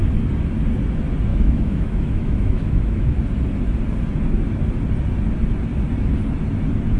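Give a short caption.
Steady low rumble inside the passenger cabin of an Airbus A380 airliner: engine and airflow noise, even throughout with no separate knocks or changes.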